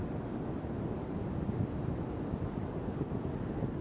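Ocean surf breaking on a sandy beach, a steady rushing noise, with wind buffeting the microphone.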